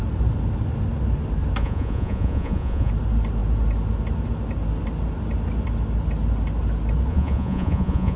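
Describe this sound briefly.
Volkswagen Touareg's V10 TDI diesel engine running from inside the cabin, mostly at idle.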